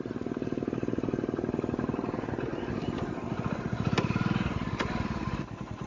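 Small motorcycle's engine running steadily on the move, then dropping to a slower idle about five and a half seconds in.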